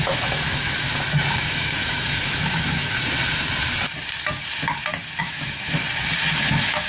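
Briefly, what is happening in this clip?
Sliced onion and green onion sizzling as they fry in a coated pot, stirred with a wooden spatula that knocks and scrapes against the pan many times.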